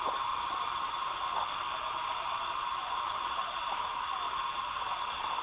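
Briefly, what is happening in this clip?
Steady high-pitched buzzing drone, with faint short chirps mixed in.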